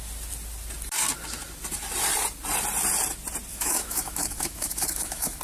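Rustling and scraping handling noises with many short clicks, one sharper click near the middle, after a steady low hum that cuts off about a second in.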